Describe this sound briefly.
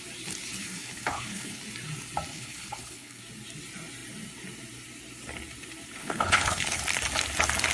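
Chopped garlic sizzling in hot corn oil, with a few clicks of a wooden spatula against the pan.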